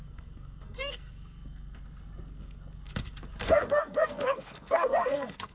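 A dog yelps once about a second in, then from about three and a half seconds breaks into a run of loud, high, yelping barks: alarm-barking at a seal in the water. Under it runs the steady low hum of the dinghy's outboard motor.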